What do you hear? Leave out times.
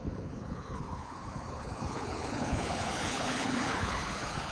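A vehicle passing close by.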